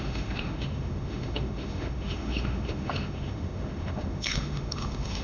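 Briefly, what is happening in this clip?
Close-miked mouth sounds of a person biting and chewing a piece of cheese-filled pizza crust: soft crunches and small clicks, with a few sharper crunches.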